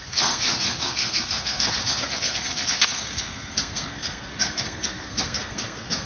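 Large nine-cylinder diesel engine starting. A loud hiss begins about half a second in as it turns over. It then catches and runs with an even beat of exhaust pulses, about four a second.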